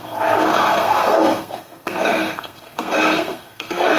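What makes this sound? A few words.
ladle stirring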